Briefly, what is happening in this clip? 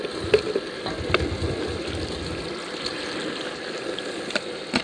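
Rice and broth simmering in a large paella pan over a fire, a steady bubbling and sizzling.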